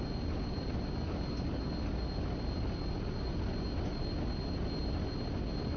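Steady low drone of a ship's engine-room machinery heard inside the engine control room, with a thin high whine above it.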